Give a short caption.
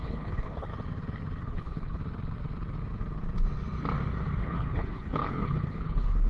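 Dirt bike engines idling steadily, with three short sharp knocks.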